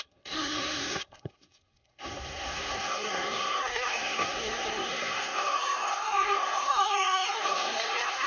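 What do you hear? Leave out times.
A cordless drill runs in about five short bursts, driving screws into a maple frame.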